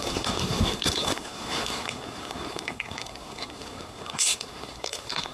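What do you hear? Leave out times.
A drink can being handled and its pull tab opened.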